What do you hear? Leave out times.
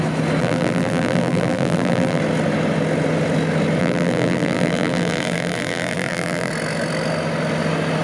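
Tracked rice combine harvester's diesel engine running steadily as the machine crawls along the road, a constant heavy hum with a thin high whine over it.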